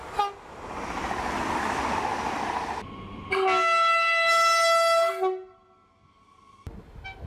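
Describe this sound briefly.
A quick run of French train horns, with roughly a dozen short blasts cut together one after another.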